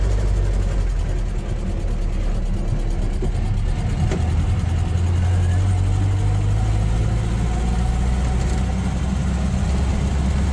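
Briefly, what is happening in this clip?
Land Rover Series II engine and gearbox running while driving, heard from inside the cab.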